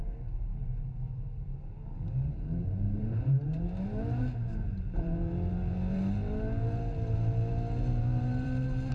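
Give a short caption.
Car engine heard from inside the cabin, driven hard.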